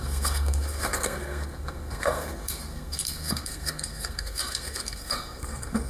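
A brass lamp holder being seated on a glazed stoneware lampshade and its thumb screws turned: a scattering of small metallic clicks and taps, over a low steady hum.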